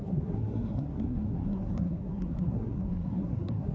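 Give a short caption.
Steady low rumble of an airliner's cabin in flight: engine and airflow noise heard from a window seat, even throughout.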